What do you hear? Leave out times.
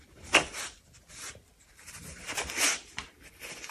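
A dog nosing and pawing through a plush fabric snuffle mat, hunting for hidden treats: faint, irregular rustling of the cloth with scattered small clicks and scuffs.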